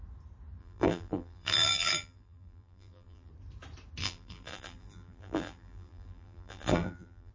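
Metal kitchen utensils clinking and knocking: a sharp clink about half a second in, a brief metallic jangle with ringing around one and a half seconds in, a few light taps, and one loud knock near the end.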